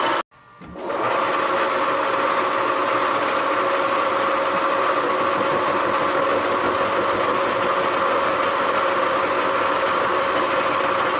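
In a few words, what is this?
milling machine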